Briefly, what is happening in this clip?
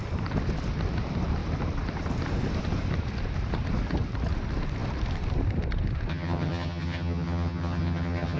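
Wind rushing over the microphone and mountain-bike tyres rolling over dirt at downhill speed: a loud, continuous rush, heaviest in the low end, with scattered small knocks.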